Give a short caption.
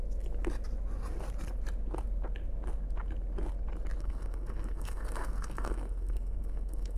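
Close-miked chewing of a bite of crunchy orange hard taco shell.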